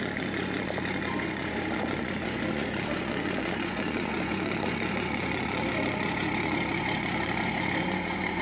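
Pickup truck engine idling steadily as the truck reverses slowly.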